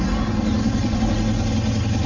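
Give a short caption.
Engines of classic cars on big rims running at low speed as they cruise past, a steady low hum, with crowd voices around.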